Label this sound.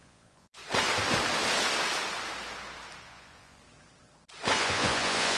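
ocean waves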